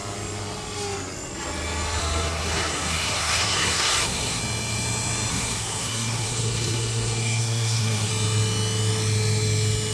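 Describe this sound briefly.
Align T-Rex radio-controlled helicopter in flight.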